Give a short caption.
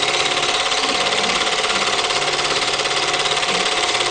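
Super-8 film projector running: a fast, even mechanical clatter with a steady whine, heard through the film's soundtrack.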